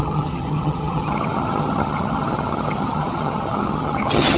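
Live-steam 7/8-scale Forney locomotive (a converted Accucraft Emma) simmering while it raises steam, with a steady background hiss. Near the end a short, loud hiss of escaping steam stands out.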